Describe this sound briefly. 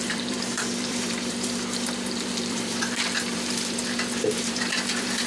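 Grouse breasts sizzling in a buttered frying pan, with scattered crackles and a few louder pops as more pieces go in. A steady low hum runs underneath.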